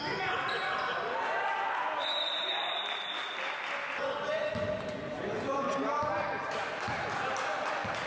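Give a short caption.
A basketball being dribbled on a hardwood gym floor during a game, with indistinct shouts and chatter from players and spectators echoing in the hall. There are a couple of brief high sneaker squeaks.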